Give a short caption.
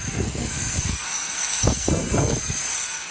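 Dyson cordless stick vacuum running with a steady high-pitched motor whine as its nozzle works over a fabric cat bed.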